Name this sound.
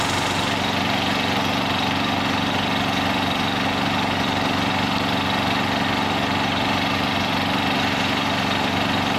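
fire engine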